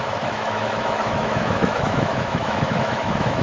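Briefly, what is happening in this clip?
A steady mechanical drone, like a motor running, with a faint constant whine and no break.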